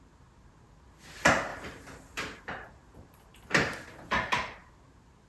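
Knocks and rattles of objects being handled, in two short clusters about two seconds apart, each beginning with its loudest knock.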